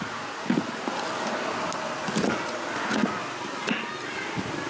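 Kitchen knife chopping through a whole pineapple, peel included, on a cutting board: about five sharp, separate cuts at an uneven pace.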